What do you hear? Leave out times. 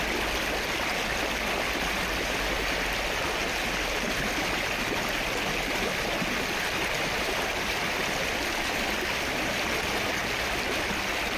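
Rain falling on the open water of a flooded lake: a steady, dense hiss of many small drops, unchanging throughout.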